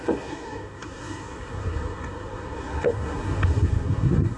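Hand tools clinking against a car engine's top while a spark plug is being removed: two sharp metal clicks, just after the start and about three seconds in, with low rumbling handling noise building toward the end.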